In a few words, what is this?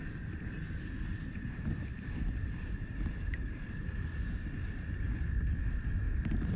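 wind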